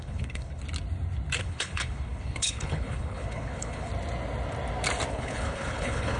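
New brake pads being taken out of their box by hand: a few sharp clicks and rustles of the pads and packaging, over a steady low background rumble.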